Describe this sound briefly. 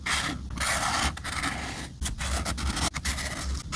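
Scissors snipping through paper and sticker sheets in many short cuts, with paper rustling as the cut pieces are handled.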